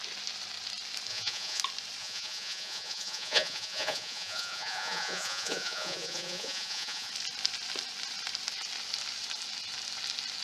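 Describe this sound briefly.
Tomatoes, spring onions and spices frying in a steel pot, a steady sizzling hiss, with a few sharp clicks and knocks now and then.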